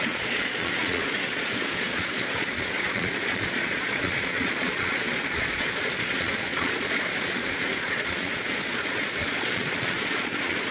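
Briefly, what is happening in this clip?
Heavy rain pouring down steadily: an even, unbroken hiss.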